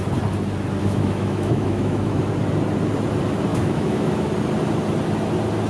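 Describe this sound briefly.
City bus engine droning steadily, heard inside the cabin, under a constant hiss of tyre and road noise on a wet road.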